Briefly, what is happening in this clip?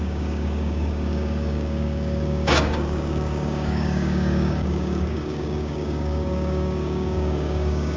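Excavator's diesel engine running steadily under work, with a few sharp metallic knocks from the machine at work.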